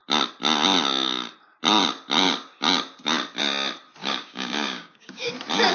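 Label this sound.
pig toy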